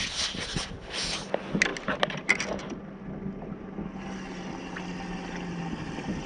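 Cloth rubbing against the camera's microphone with a run of sharp knocks and clicks from handling, loudest about one and a half to two and a half seconds in. A steady low hum from the boat runs underneath and stops near the end.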